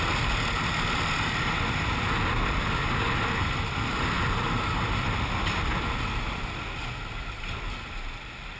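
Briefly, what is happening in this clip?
Motorcycle on the move through traffic, heard from a camera on the bike: wind rushing over the microphone mixed with engine and road noise.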